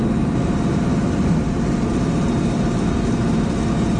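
Cessna 208 Caravan's Pratt & Whitney PT6A turboprop and propeller running steadily at low power during the landing rollout, heard from inside the cockpit. It is a constant drone with a faint steady whine over it.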